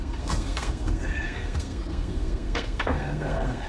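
Chef's knife cutting green beans on a wooden cutting board: a few separate sharp knocks of the blade on the board, one about half a second in and two close together near three seconds.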